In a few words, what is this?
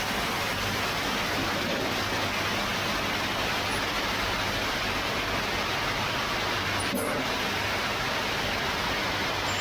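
workshop ambience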